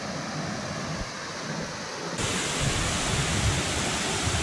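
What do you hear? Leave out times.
Water pouring over a small stone weir waterfall into a rocky stream: a steady, loud rush.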